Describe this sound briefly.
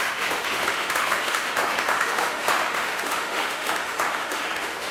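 Audience applauding.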